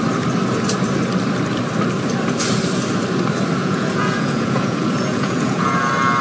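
Steady, low background ambience with no distinct events; a faint tone comes in near the end.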